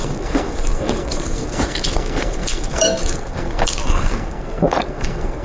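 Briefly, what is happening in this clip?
Close-up crunching bites and chewing of a crisp, flaky round pastry with a sesame-coated rim, with many small crackles as the layers break.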